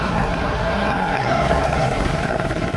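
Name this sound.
paramotor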